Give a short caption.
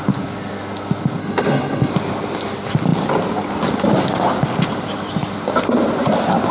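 Scattered light footsteps and knocks on a wooden sports-hall floor, irregular and echoing.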